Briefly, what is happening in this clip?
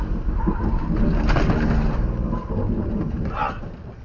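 Censor bleeps, steady high beeps that replace the audio entirely.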